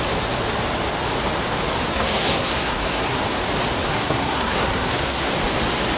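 Crickets chirring steadily: an unbroken high-pitched buzz.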